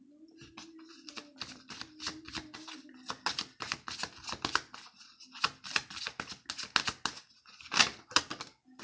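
A deck of tarot cards being shuffled by hand: quick runs of card clicks and snaps, in bursts, the loudest about a second and a half before the end.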